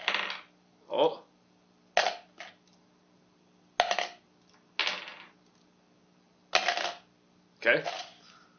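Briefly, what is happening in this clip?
Small dice dropped one at a time with chopsticks into a plastic cup and back out onto a wooden table.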